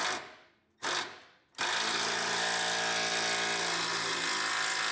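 Power drill driving a self-tapping screw up into a truck's frame rail, run in short passes until it snugs up: two brief bursts about a second apart, then a steady run from about two seconds in.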